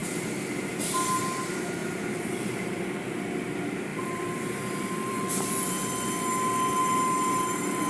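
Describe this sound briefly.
Automatic car wash machinery running: a steady mechanical rumble with a few bursts of high hiss from the water spray.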